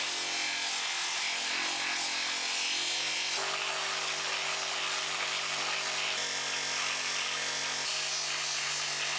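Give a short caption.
Bench polisher running, its cotton buffing wheel rubbing against a small metal part held to it in pliers: a steady motor hum under a loud hiss of polishing. The hum's tone changes abruptly a few times.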